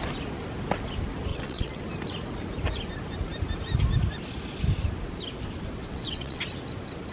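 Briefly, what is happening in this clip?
Birds calling outdoors: many short, repeated chirps.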